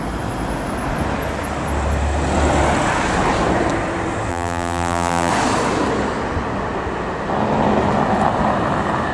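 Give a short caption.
Street trams running on their rails.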